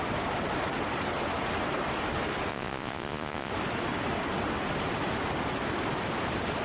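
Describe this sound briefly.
Rushing floodwater of a swollen river.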